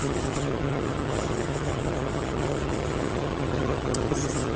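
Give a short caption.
Marker pen writing on a whiteboard: faint strokes in short runs with brief pauses between them.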